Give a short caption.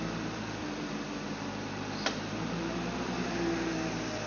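Forklift engine running steadily, its hum drifting slightly up and down in pitch.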